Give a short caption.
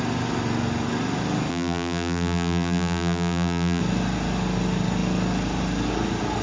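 Small engines of road-surfacing equipment running steadily.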